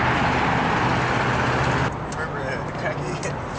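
Steady road traffic noise with a low engine hum, which cuts off abruptly about one and a half seconds in, leaving quieter outdoor background with a few faint clicks.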